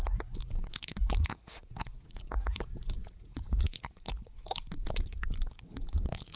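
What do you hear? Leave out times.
Close-miked, amplified eating: an irregular run of crunches, clicks and low thumps from chewing and handling food.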